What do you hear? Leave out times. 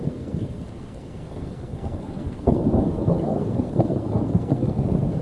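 Thunderstorm.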